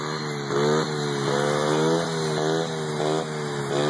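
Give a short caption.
Small dirt bike's engine revving up and down over and over as the throttle is opened and closed, its pitch rising and falling in quick swings.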